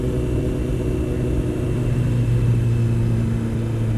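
Honda CBR600's inline-four engine cruising steadily on the road, its tone a little stronger about halfway through.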